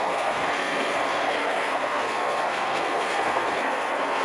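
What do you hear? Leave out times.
An Indian Railways Garib Rath Express, hauled by a WDM3A diesel locomotive, passing close at high speed: a steady rush of steel wheels on rail with a rapid run of clicks as the coaches cross the rail joints.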